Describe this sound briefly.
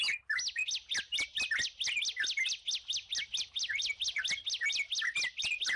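Recorded calls of a bar-winged prinia (ciblek) and a yellow-vented bulbul (trucukan) played together: a loud, high-pitched chatter of rapid repeated chirps that barely pauses, broken only by a few short gaps where the recording is joined.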